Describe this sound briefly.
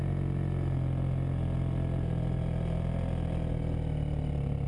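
Yamaha Super Tenere's parallel-twin engine running steadily at low revs as the motorcycle rides along a dirt track, its note rising and falling slightly.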